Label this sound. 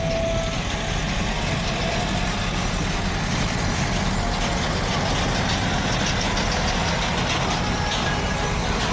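tractor engine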